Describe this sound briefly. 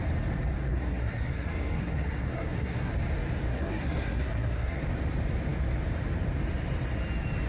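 Car driving: a steady low rumble of engine and road noise.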